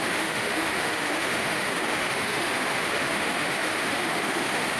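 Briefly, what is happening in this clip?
Steady rush of flowing water from a creek running high after rain, below a reservoir's concrete wall.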